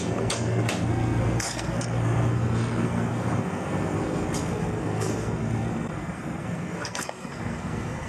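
Repeated sharp metal-on-metal hammer taps, two or three a second with a pause in the middle, knocking at the rear wheel hub and brake assembly of a Suzuki Multicab to free an obstructing part, over a steady low drone.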